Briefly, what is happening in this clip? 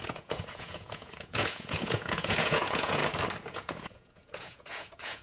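A bag of black mustard seeds crinkling and rustling as it is handled and shaken, including a run of quick even shakes.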